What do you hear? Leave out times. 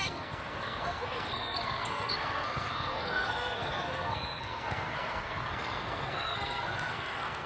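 Volleyballs being hit and bouncing, sharp thuds repeated throughout, over a steady din of many overlapping voices echoing in a large hall.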